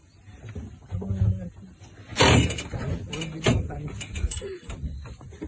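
Low, hushed voices of people murmuring, with scattered clicks and rustling. A brief, loud rustle about two seconds in is the loudest sound.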